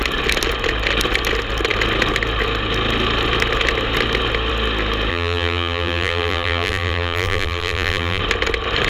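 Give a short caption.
Honda TRX450 quad's single-cylinder four-stroke engine running steadily while riding along a dirt trail.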